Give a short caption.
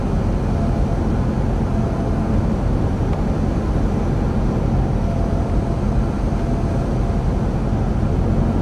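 Cessna 172's piston engine and propeller droning steadily, heard from inside the cabin on final approach to land.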